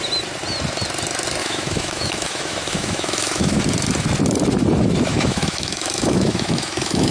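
Diesel-electric locomotive hauling a passenger train approaches with its engine throbbing steadily, getting louder and rougher about three and a half seconds in as it draws near.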